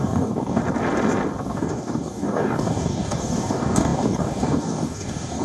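Wind buffeting an outdoor microphone: a loud, steady, deep rush with an uneven, gusting swell.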